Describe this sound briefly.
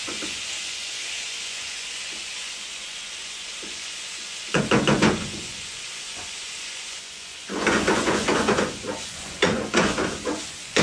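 Marinated diced sheep's liver frying in a pan over a high gas flame.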